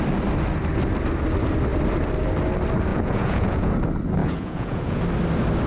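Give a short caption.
Sport motorcycle engine running hard at road speed under heavy wind noise on the microphone. The engine note rises and falls with the throttle.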